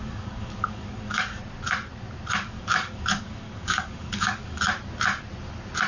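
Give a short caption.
Chef's knife chopping string beans on a wooden cutting board.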